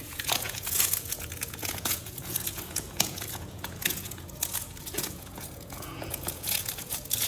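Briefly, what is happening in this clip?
Clear plastic shrink-wrap crinkling and tearing as it is peeled off a small cardboard box, in irregular crackles and rustles.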